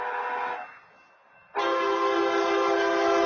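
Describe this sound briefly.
Union Pacific diesel locomotive's air horn sounding a chord in three blasts.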